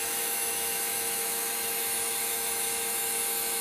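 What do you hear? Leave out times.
Boeing 737 vertical gyroscope (model 314) rotor spinning up under power. Its whine is made of several tones that rise slowly in pitch, the highest the loudest, over a steady hum.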